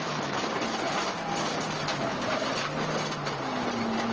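Peugeot 206 rally car at speed on a gravel stage, heard from inside the cabin: the engine running under load beneath a dense hiss of tyre and gravel noise, with scattered clicks of stones striking the car. The engine note holds steady, then climbs near the end.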